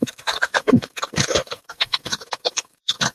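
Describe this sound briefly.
Close-miked eating: irregular wet smacks and clicks of chewing a mouthful of fried fish, mixed with the crackle of the fried fish being pulled apart by hand.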